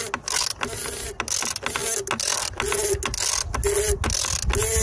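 Torque wrench ratcheting in quick back-and-forth strokes, a steady run of clicks about two to three a second, as the oil filter housing cap is tightened to its torque.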